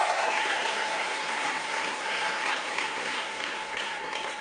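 Audience applauding, dying away gradually.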